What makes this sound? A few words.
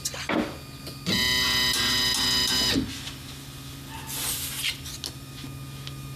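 stepper motor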